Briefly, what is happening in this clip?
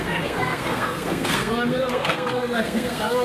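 Crowd chatter around a Darjeeling Himalayan Railway steam locomotive, which is hissing steam.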